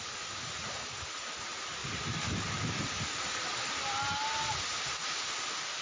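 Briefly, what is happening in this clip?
Strong storm wind with heavy rain: a steady rushing noise that builds in gusts.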